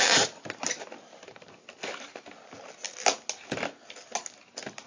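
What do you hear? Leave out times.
Stiff clear plastic packaging of a BB gun crinkling and crackling as it is pried open and handled, in irregular bursts.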